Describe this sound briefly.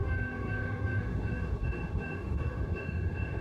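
Railroad crossing warning bells ringing steadily beside a stopped freight train of tank cars that is blocking the crossing, over a low rumble.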